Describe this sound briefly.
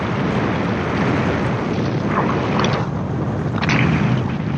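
Gyroplane's engine and pusher propeller running in flight, with wind rushing over the open cockpit.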